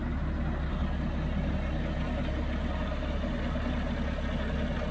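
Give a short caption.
Heavy dump truck's diesel engine running steadily with a low rumble.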